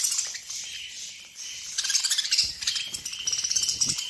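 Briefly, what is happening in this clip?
A flock of budgerigars chirping and chattering, in irregular bursts with several louder stretches.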